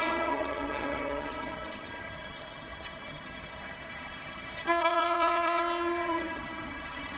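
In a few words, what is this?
passing train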